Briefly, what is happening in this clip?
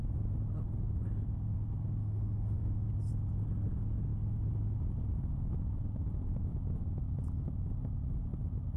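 Motorcycle riding at a steady speed, heard through a helmet-mounted camera's microphone: a constant low engine drone mixed with rushing wind noise.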